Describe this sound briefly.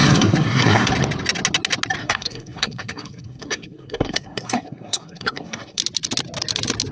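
Socket ratchet wrench clicking in quick runs of ticks as it runs down the cylinder head nuts on a Yamaha Vega ZR engine being reassembled after a piston replacement.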